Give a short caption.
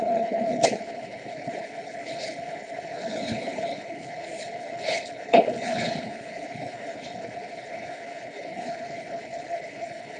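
Benchtop drill press motor running steadily.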